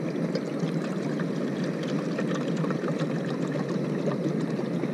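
Water pouring steadily from a plastic water bottle into the cooking pot of a Firemaple Polaris stove system, filling it with half a litre of water.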